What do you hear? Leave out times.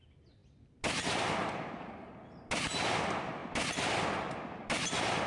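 Five rifle shots.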